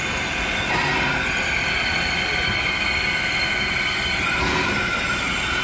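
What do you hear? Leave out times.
Baldwin 2-8-0 steam locomotive Sierra Railway No. 28 standing still under steam, with a steady hiss of steam and a faint high whine.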